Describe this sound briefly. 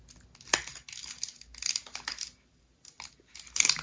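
Soft shuffling and tapping of a stack of trading cards.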